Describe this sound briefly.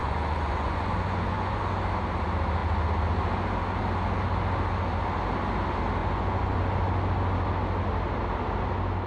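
Diesel engine of a KiHa 40 railcar running steadily with a low hum as the railcar pulls out of the platform.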